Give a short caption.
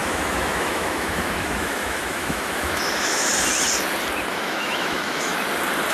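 Fine water spray hissing steadily as it falls on garden plants, soil and a wooden fence.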